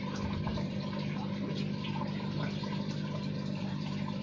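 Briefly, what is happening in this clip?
Steady watery hiss of running water over a low, constant hum.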